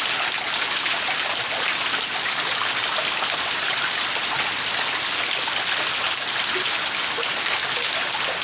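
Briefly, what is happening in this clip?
River water flowing steadily: an even rush with many small splashes and drips throughout.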